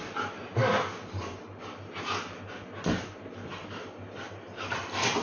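German Shepherd dog panting in short, irregular breathy huffs as it plays, with a sharp tap about three seconds in.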